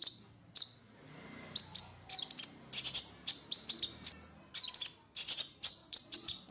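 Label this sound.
songbird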